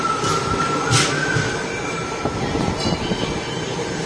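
Train rumbling along the rails with a thin, steady high-pitched squeal of wheels on track running over it, and one sharp clank about a second in.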